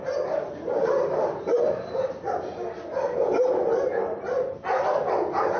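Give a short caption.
Many shelter dogs barking and yipping at once in a kennel block, a dense, continuous overlapping din that never lets up.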